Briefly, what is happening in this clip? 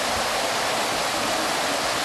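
Water fountain splashing steadily: a constant, even rush of falling water that never pauses.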